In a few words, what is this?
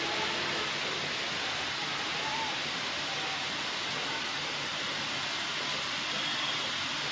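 rushing water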